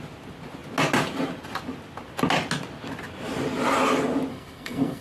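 Orange plastic pry tool working along the seam of a laptop's plastic case: sharp plastic clicks and taps, several in pairs, with a short scraping rub about three and a half seconds in.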